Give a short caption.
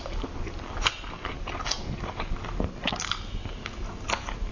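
Close mouth sounds of someone eating skewered grilled sausage and vegetables: biting, crunching and wet chewing, with dense crackly clicks throughout.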